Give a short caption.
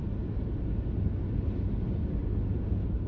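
Steady road and engine noise inside a car's cabin while cruising on a highway: an even low rumble of tyres and engine.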